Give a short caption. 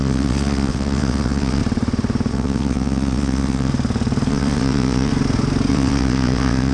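Sport quad's engine running steadily at trail-riding pace, close to the microphone.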